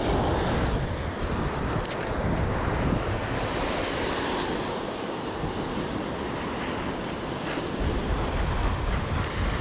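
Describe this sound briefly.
Gulf of Mexico surf washing onto a sand beach.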